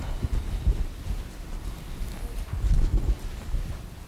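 Irregular dull, low thumps and knocks of hands and a pen on a lectern, carried through the lectern's gooseneck microphone. The loudest come about a second in and again around three seconds in.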